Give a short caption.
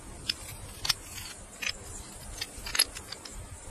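Ambient sound bed.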